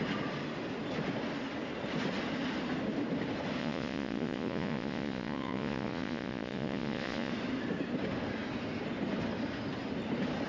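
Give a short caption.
Intermodal freight train of stack cars and trailer flatcars rolling past close by: steel wheels running on the rails in a steady rumble.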